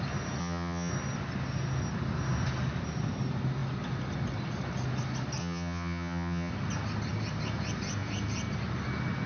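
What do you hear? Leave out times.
Small Komatsu crawler bulldozer's diesel engine running steadily under load as it pushes dirt.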